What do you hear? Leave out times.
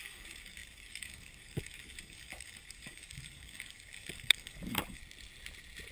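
Underwater reef ambience: a steady high hiss full of scattered sharp clicks and crackle, the kind made by snapping shrimp on a reef.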